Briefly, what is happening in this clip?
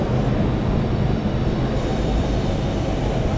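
Steady low rumble of a busy city square, engine-like and even throughout.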